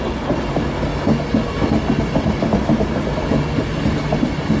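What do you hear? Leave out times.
Class 390 Pendolino electric train running past along the platform.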